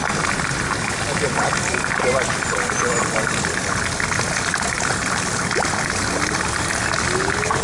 Bayreuth, Deutschland, Eremitage - Eremitage
Little fountain at the "Erimitage Kanalgarten"